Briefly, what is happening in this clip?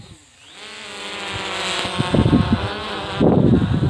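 Eachine EX3 quadcopter's propellers buzzing overhead as it climbs, the pitch of the whine drifting up and down.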